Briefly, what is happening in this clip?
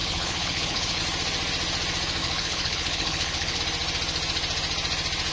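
Log band saw running steadily, its blade sawing lengthwise through a teak slab, with a low motor hum under the cutting noise.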